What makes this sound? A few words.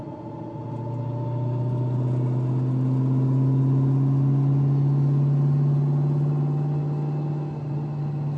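car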